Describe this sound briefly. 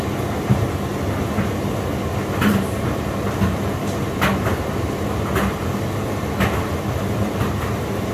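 Hotpoint WMD960 Ultima washing machine on a 60° cottons wash.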